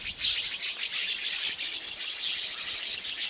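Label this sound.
birds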